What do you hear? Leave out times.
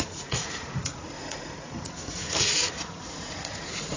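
Double-sided Tear & Tape adhesive being pulled off its roll, torn by hand and pressed onto cardstock: a few short clicks and rustles.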